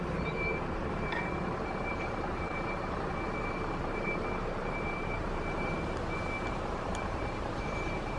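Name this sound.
ambient noise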